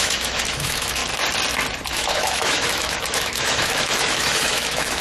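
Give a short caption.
Clear plastic bag wrapping crinkling and rustling as it is handled and opened by hand, with many small sharp crackles throughout.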